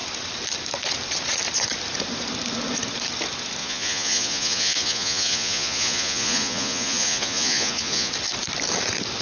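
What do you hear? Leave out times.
Masking tape being peeled and crinkled on a plastic model kit: faint, irregular crackles and small ticks.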